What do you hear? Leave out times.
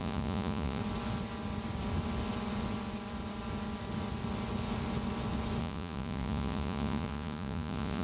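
Hexacopter drone's six electric motors and propellers humming steadily in flight, a mix of steady tones from low to high pitch, with rough rushing air noise underneath.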